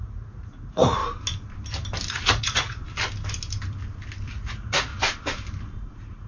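Metal hand tools clicking and knocking in an irregular string of sharp taps, a 17 mm spanner and a 5 mm Allen key worked on a coilover strut's top nut, over a steady low hum.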